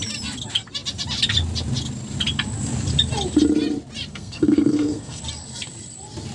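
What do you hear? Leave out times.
Dry grass nest material rustling and crackling as a finger pokes through a finch nest.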